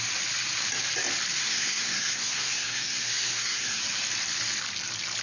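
Food frying in hot oil on a stove, a steady sizzle, with a light click of a metal utensil about half a second in.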